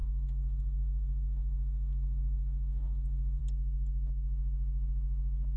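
Loud, steady low electrical hum, a mains buzz with its overtones, picked up in the recording. Faint scattered clicks of computer keyboard typing sound over it.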